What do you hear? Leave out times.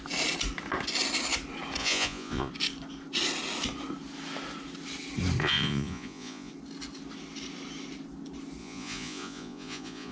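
Carving knife shaving wood in a run of short scraping strokes.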